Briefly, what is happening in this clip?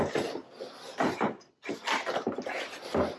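Cardboard packing inserts scraping and rustling as they are pulled out of a corrugated shipping box and dropped onto a table, in a string of short bursts with brief gaps between them.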